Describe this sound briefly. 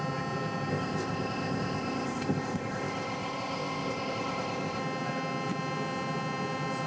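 Cabin noise of a Hawker 400 business jet's twin rear-mounted turbofans at takeoff thrust: a steady, loud whine of many high tones over a roar.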